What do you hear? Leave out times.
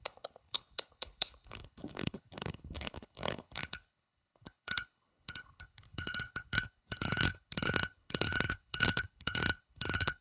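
Teeth of a comb flicked and strummed with the fingers right at a lapel microphone.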